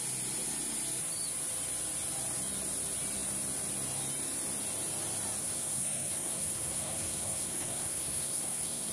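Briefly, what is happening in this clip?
Car vacuum cleaner running steadily with a high motor whine as its hose sucks at a car's floor.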